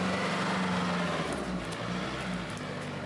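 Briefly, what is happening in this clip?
Nissan Patrol's engine pulling under load as the 4x4 climbs a steep muddy slope.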